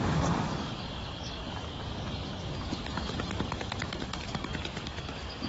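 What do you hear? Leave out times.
Laysan albatross bill-clapping.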